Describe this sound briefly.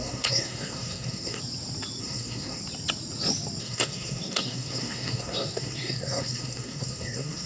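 A steady high-pitched insect chorus runs throughout. Over it come a few sharp mouth smacks and clicks from eating by hand.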